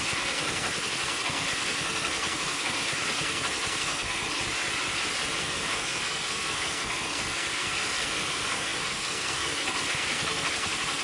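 A loud, steady hiss with a low rumble underneath, unbroken and without separate shots standing out.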